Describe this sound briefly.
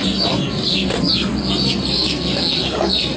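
Many chicks peeping continuously in fast, high, falling chirps, with occasional lower clucks.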